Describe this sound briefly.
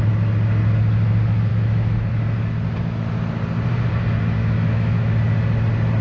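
Steady cabin noise of a truck driving on a rain-soaked, flooded road: a low drone from the engine and road with a hiss of tyres through water.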